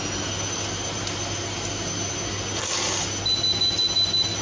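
A knife scraping through a carrot on a plastic cutting board, once, about two and a half seconds in, over a low steady hum. A faint high tone sounds briefly just after.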